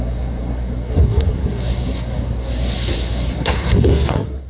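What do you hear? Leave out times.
Phone handling noise: scattered knocks and rubbing as the phone is moved and set up, over a steady low background hum.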